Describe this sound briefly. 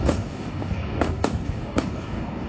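Aerial firework shells bursting overhead.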